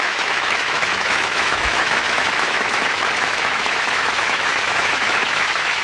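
Audience applauding steadily, then fading out just before the end.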